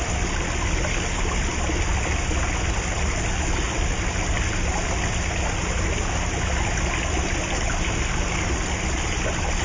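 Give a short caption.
Thin stream of water from a garden pond's statue fountain falling into the pond, an even, unbroken splashing trickle with no separate splashes.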